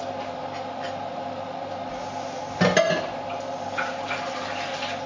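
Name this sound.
dishes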